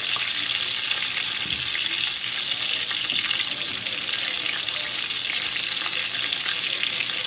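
Breaded chicken cutlets shallow-frying in oil in a pan, a steady sizzle, with one faint knock about two seconds in.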